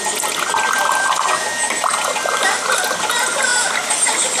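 Water pouring from a water dispenser's tap into a glass cup, starting about half a second in.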